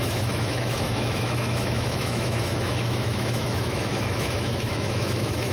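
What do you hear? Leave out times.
Sauce simmering in a hot skillet, a light even hiss over a steady low hum.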